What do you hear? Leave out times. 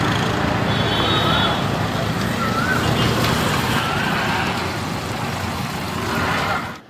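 Steady roadside traffic noise from passing cars and scooters.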